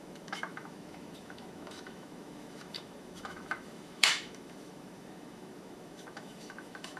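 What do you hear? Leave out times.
Jorgensen plastic-and-metal miter box being handled while its swivel angle is set.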